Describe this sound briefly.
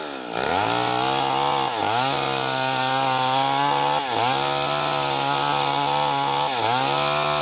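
Stihl MS 250 two-stroke chainsaw cutting lengthwise along a log at full throttle.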